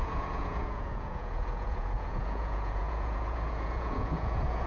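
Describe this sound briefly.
Massey Ferguson 7624 tractor's AGCO Power 7.4-litre diesel engine running as the tractor drives around, with a thin whine that slowly rises and falls in pitch.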